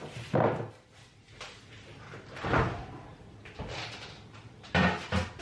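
Refrigerator door opened and shut while a plastic-wrapped bowl is put inside: a few separate knocks and thumps, with quieter handling sounds between them.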